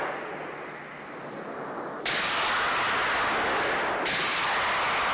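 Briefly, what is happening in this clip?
Rocket-propelled 250 kg aerial bombs launching from a truck-mounted launcher: the rush of one launch fades.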